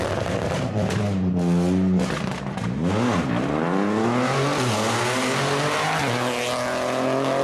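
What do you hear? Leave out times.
Rally car engine at race pace, revving hard: the note climbs and holds.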